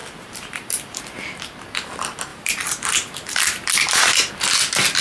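Wrapper being torn and peeled off a plastic surprise egg by hand, crackling and crinkling in irregular sharp clicks that grow denser and louder in the second half.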